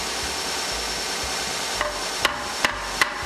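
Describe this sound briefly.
Hammer blows on the wooden spokes of a wagon wheel set in a metal Sarven hub.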